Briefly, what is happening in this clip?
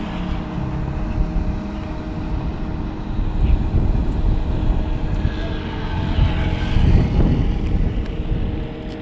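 Outdoor traffic sound: vehicles go by a few times over a steady engine hum, with wind rumbling on the microphone.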